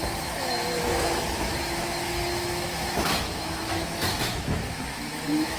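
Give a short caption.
Beetleweight combat robot's electric motors whining, their pitch rising and falling as the robot drives.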